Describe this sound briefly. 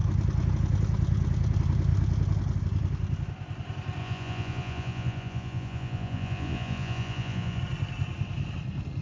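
Off-road vehicle engine running close by with a heavy, fast low throb.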